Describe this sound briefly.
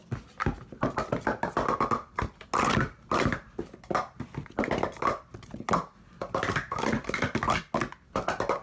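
Plastic Speed Stacks cups clattering in rapid bursts of clicks as they are stacked up and down through a sport-stacking cycle.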